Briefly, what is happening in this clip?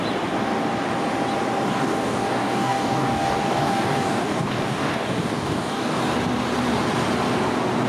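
Beech C-99 Airliner's twin turboprop engines at takeoff power during the takeoff roll.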